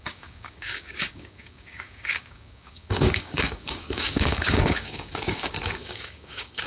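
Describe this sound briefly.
Packaging being torn open and crinkled by hand in several separate bursts.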